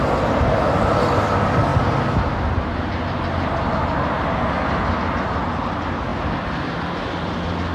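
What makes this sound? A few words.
road traffic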